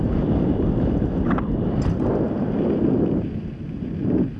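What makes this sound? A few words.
mountain bike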